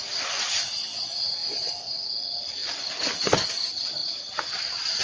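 Evening insect chorus: a steady high-pitched trill from insects. Brief rustles and knocks come about three and a half seconds in and again near the end, as someone shifts about in a hammock tent.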